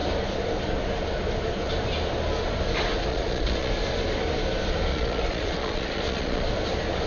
炒麵專家, Datong Dist., Taipei City - Fried noodle shop
in the Fried noodle shop, Traffic sound